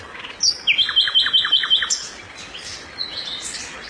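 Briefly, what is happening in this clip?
Songbird singing.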